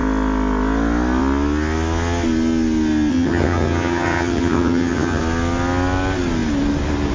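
Kawasaki Ninja 400's parallel-twin engine accelerating hard from a standstill. Its pitch climbs through the gears, with a quick dip at each of about four upshifts, then holds steady near the end.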